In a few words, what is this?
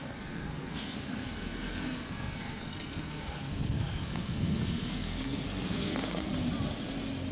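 road traffic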